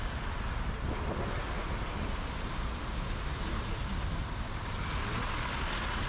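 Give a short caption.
Steady traffic and road noise with a heavy, fluctuating low rumble, as heard from a moving vehicle in city traffic.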